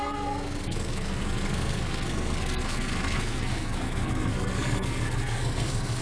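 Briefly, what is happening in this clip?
Diesel locomotive hauling a passenger train past at close range.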